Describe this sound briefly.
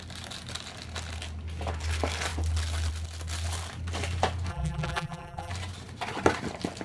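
Parts being handled during unpacking: plastic wrapping crinkling, foam packing rubbing, and aluminium extrusion frame pieces and small metal hardware clinking and knocking on a workbench in many short, irregular hits.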